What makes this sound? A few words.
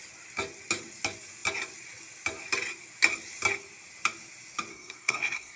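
stirring pan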